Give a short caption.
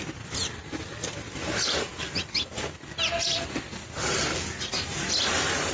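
Milk squirting in repeated short streams into a plastic bucket partly full of milk as a cow is milked by hand.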